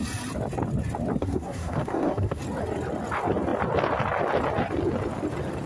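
A vehicle on the move, a steady rumble with wind buffeting the microphone.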